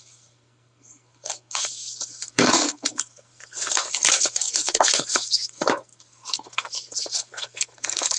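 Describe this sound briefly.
A cardboard trading card box being torn open and a card pack's wrapper ripped and crinkled, in a run of irregular tearing and rustling with a few sharp cracks.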